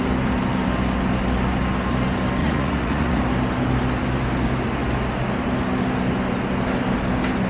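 Steady city street noise with a low mechanical hum, like a vehicle engine idling; the hum drops away briefly about two-thirds of the way through.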